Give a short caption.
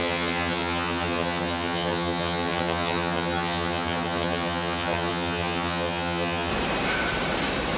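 Tea-bag packing machinery running: a loud, steady mechanical noise with no clear rhythm.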